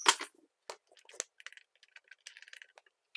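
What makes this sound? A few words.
drill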